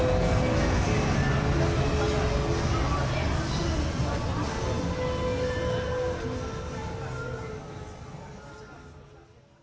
amostra gravada para video/projeção(ECCO/UFMT)
localizada no coreto da Praça Ipiranga
Centro, Cuiabá/MT - BRASIL
obs.: difusão de músicas e anúncios comerciais das lojas no entorno da praça